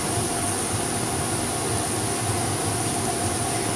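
Domestic cat purring with a steady low purr while kneading a blanket, over a constant high-pitched hiss from the recording.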